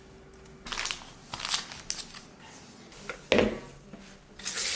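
Kitchenware clattering at a stainless steel sink: a few short knocks and scrapes of a pot and mesh strainer being handled, one louder knock about three and a half seconds in. Near the end the tap is turned on and water runs into the sink.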